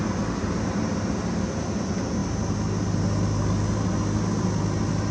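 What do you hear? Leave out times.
JCB 3DX backhoe loader's diesel engine running steadily while the backhoe digs.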